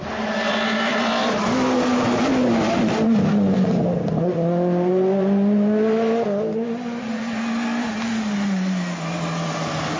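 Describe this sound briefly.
Rally cars at full throttle on a tarmac stage, one car after another: the engines rev up, drop in pitch at each gear change and climb again, with the sound switching from one car's pass to the next a few times.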